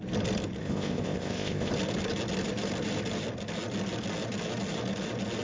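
Cordless drill running under load, its bit boring into the car's sheet-metal strut tower to make holes for front camber plates: a steady grinding drill whine that cuts off abruptly near the end.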